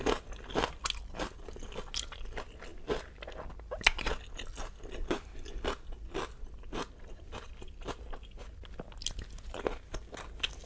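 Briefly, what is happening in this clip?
Close-miked eating: steady chewing with wet mouth clicks, smacks and crunches.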